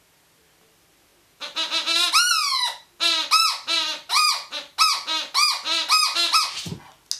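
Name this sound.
squeaky toy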